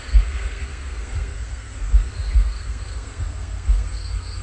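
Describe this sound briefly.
Insects chirping outdoors at dusk: quick runs of about five high chirps, repeated several times. Under them, wind rumbles unevenly on the microphone, and its gusts are the loudest part.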